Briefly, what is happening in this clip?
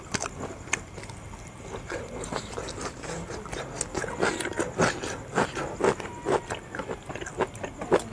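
Close-up eating sounds: a person chewing and smacking their lips right by the microphone, with fingers working rice and pork curry in a bowl. Many short, irregular clicks.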